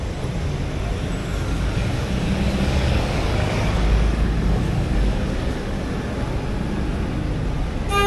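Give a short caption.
Street traffic rumbling as motor vehicles pass.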